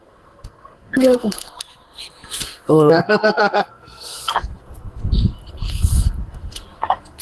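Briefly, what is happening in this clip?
A person chewing and crunching food close to the microphone, with soft clicks and smacks, between a few spoken words.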